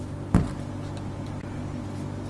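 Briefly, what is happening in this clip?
Steady low mechanical hum in a quiet kitchen.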